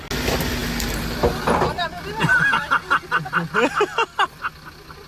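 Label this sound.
SUV engine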